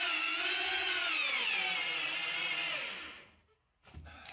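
Makita cordless drill driving a long screw into a timber stud frame: the motor whine starts suddenly, wavers, then sinks in pitch and dies away after about three and a half seconds as the nearly flat battery gives out under the load. A couple of short soft knocks follow near the end.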